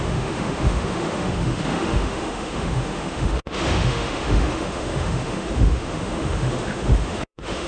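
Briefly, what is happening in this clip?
Heavy rain falling steadily, a continuous hiss, with frequent short low rumbles and thumps throughout.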